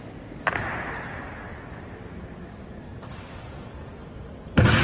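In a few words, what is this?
honor guard drill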